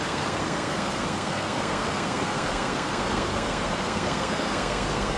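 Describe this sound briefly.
Steady downpour of heavy rain, an even hiss of rain on pavement, cars and trees.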